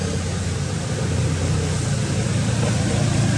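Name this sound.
vehicle engine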